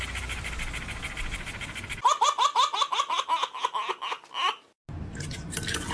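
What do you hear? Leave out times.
A baby laughing hard in repeated bursts, cut off suddenly.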